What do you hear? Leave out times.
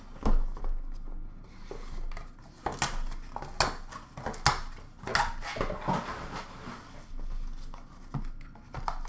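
Hands unwrapping and unpacking a sealed box of hockey cards: wrapping crinkling and tearing, and cardboard card boxes and packaging handled and set down with irregular clicks and knocks.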